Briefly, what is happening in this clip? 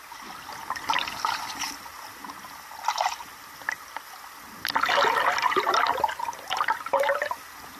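River water gurgling and splashing, muffled as heard through a submerged camera, in several irregular bursts with quiet gaps between them.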